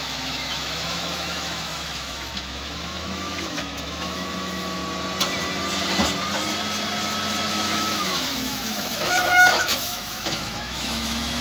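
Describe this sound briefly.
Diesel engine of an XCMG LW300KN wheel loader running and revving up and down again and again as the loader works, its pitch rising and falling.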